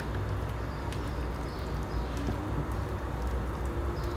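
Silicone spatula stirring onions and carrots in a sauté pan, with light scrapes and a few soft taps against the pan, over a steady low hum.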